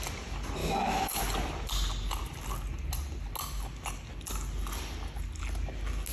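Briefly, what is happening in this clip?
A person eating up close: chewing and biting, with many sharp, irregular clicks and crunches.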